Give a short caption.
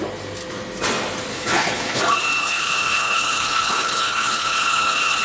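P beam roll forming machine at work: scattered metallic clanks and knocks of the steel profile and machine parts.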